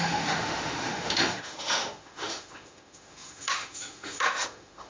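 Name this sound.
machine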